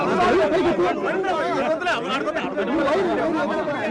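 Several people talking loudly at once, their voices overlapping in a jumble of chatter.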